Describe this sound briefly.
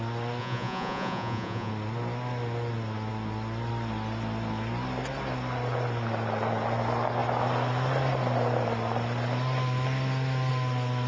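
Chainsaw engine running continuously, its pitch wavering up and down.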